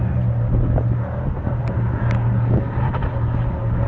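Steady low drone of offshore racing powerboat engines, with wind buffeting the microphone and a few brief clicks.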